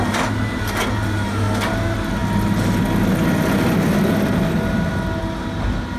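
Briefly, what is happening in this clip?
Railway work train of track-renewal machines and hopper wagons rolling slowly by: wheels clacking and wagons clanking over a steady low engine hum.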